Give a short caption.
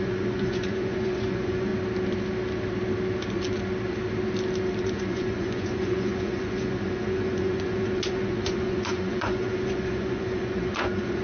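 Cleaver chopping through crispy-skinned roast pork (lechon) onto a wooden chopping board.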